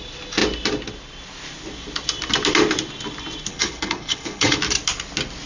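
Irregular clicks and knocks of a laptop hard drive being set into its bay in a Dell Inspiron 15R chassis and pressed home onto its connector, in several short clusters, the loudest about two and a half seconds in.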